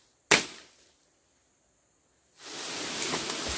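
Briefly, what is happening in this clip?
A machete chopping into plant stems and undergrowth.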